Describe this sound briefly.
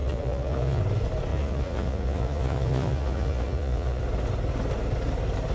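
Suzuki V-Strom 650's V-twin engine running at low speed on a rough, rocky dirt trail, with a few sharp knocks as the bike jolts over stones.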